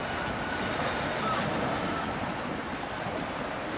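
Steady rushing wash of river water and wind, with boat traffic on the water.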